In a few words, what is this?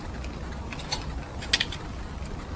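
brake caliper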